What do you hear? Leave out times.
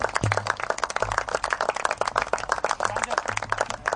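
A small group clapping steadily, many separate hand claps, for a medal presentation.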